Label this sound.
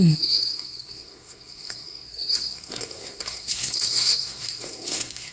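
rustling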